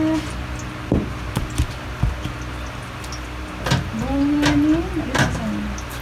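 Sharp clicks and knocks of a metal batik printing block (cop) being handled, dipped in wax and stamped onto the cotton: one loud knock about half a second in, then lighter taps scattered through.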